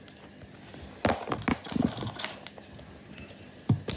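Handling noise from trading cards and hands on a tabletop: a sharp knock a little over a second in, a few smaller knocks and clicks after it, and another knock near the end.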